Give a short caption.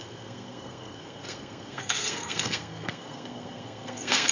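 Kittens batting at a dangling feather toy and the fabric play tent.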